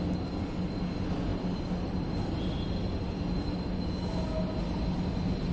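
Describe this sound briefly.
Heavy machinery in a copper bar and rod manufacturing plant running with a steady low rumble and hum.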